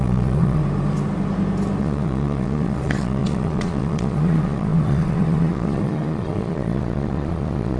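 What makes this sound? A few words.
rumble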